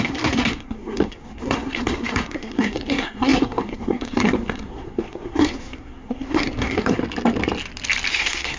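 Small plastic paint bottles handled by hand, clicking and knocking against each other and the table in quick irregular taps, with about a second of rustling near eight seconds in.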